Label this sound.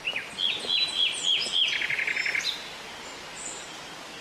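songbird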